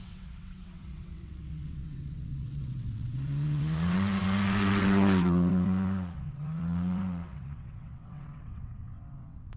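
2005 Mitsubishi Lancer Evolution rally car's turbocharged four-cylinder engine at full throttle as it approaches and passes, loudest about four and a half seconds in with a rush of tyre and snow-spray noise. The engine note drops about six seconds in, picks up briefly once more, then runs on lower as it moves away.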